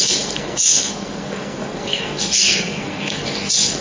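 Close-up eating sounds from a person eating rice and chicken adobo with her fingers: a handful of short, sharp wet smacks and sucks of the lips, about a second apart.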